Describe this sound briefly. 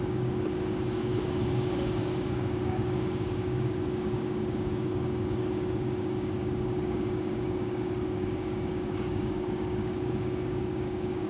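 Steady machine hum, one held tone over a low rumbling drone, with a few faint high ticks now and then.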